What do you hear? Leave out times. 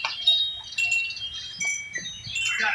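Wind chimes ringing softly: scattered high, clear tones overlapping and fading. Faint rustles and flicks of paper book pages being leafed through run under them.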